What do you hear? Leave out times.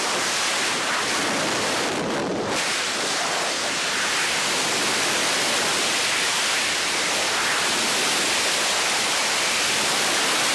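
Freefall wind rushing loudly and steadily over a skydiver's helmet-mounted camera.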